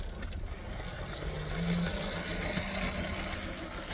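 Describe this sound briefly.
Märklin Z-scale V36 diesel model locomotive running on track: the small motor and gear drive give a steady, slightly wavering hum and whir.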